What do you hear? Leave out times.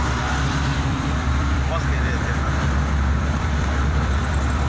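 Steady low engine drone and road noise from a vehicle travelling at speed on a highway, with a few brief wavering sounds, like voices, now and then.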